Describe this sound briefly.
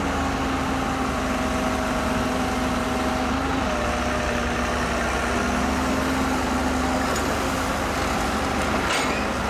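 Diesel engine of a Hyundai Robex 1300W wheeled excavator running steadily while it loads sand into a dump truck, its pitch stepping slightly up and down as the boom and bucket work.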